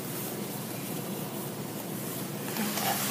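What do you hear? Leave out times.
Low steady room hum with a few faint clicks and soft wet handling sounds, from a scalpel and gloved fingers working the tissue of a preserved fetal pig in a metal tray.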